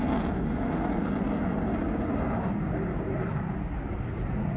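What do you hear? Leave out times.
Twin jet engines of an RAF Eurofighter Typhoon running loud during a display pass.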